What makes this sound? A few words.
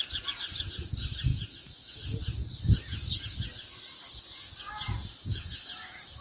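sparrow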